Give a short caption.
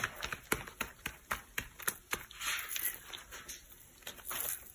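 Carbon fiber fabric being pressed and smoothed by hand against the mold blocks: faint, irregular rustles and small clicks.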